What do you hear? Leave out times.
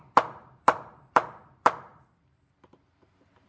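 Wooden mallet striking a steel chisel to chop a mortise slot in a wooden board.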